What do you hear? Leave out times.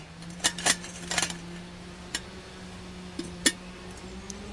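Sharp metallic clinks and rattles from a tall steel camp pot and its wire handle knocking against a stainless steel wood gas stove and its pan supports as the pot is set into the stove and lifted out.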